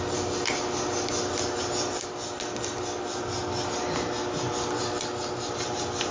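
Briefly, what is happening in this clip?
Steel hook pick working the spring-loaded pins of an Iseo padlock's five-pin cylinder under tension.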